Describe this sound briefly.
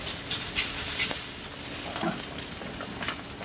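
Thin slices of raw beef sizzling on the hot grill plate of an electric hotpot-and-grill pan, a steady high hiss. Light clicks of wooden chopsticks come now and then as slices are laid down and moved.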